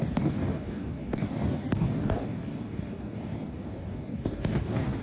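Aerial fireworks bursting with sharp bangs: about five in the first two and a half seconds, then two more in quick succession near the end, over a steady low rushing noise.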